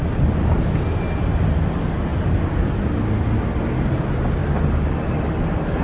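Steady city street noise: a continuous low rumble of traffic with no distinct events.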